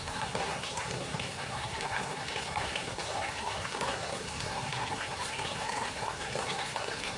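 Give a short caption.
Creek water flowing and trickling over rocks, a steady, even rush.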